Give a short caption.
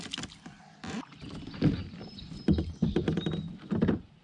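Kayak paddle strokes.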